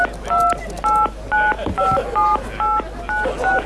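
Touch-tone telephone dialing: a run of about ten short two-tone keypad beeps, roughly two to three a second, as a number is dialed.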